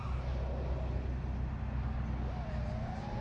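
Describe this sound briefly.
FPV freestyle quadcopter's brushless motors and propellers whining, the pitch gliding up and down with the throttle, over steady wind rush.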